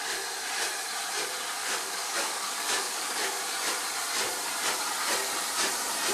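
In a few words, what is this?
steam locomotive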